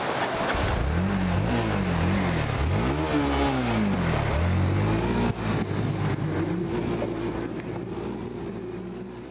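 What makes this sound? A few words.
motorcycle engine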